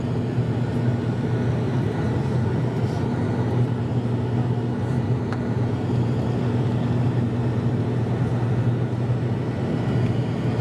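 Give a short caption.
Turboprop airliner's engines and propellers at climb power just after takeoff, heard inside the cabin as a loud, steady drone with a low hum.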